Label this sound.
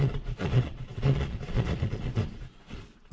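drywall saw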